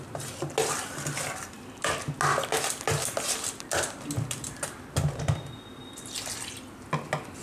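Metal spoon stirring a thin, wet batter of banana, wheat flour and water in a stainless steel bowl: wet sloshing with irregular clinks and scrapes of the spoon against the bowl.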